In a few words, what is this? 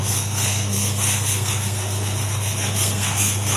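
scrubbing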